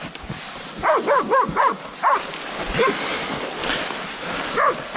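Pig-hunting dogs barking in quick runs: about five barks a second or so in, one more shortly after, and two more near the end.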